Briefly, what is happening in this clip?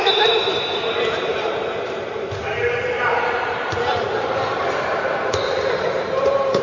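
A handball bouncing and hitting the court in a large, echoing sports hall, amid shouting voices.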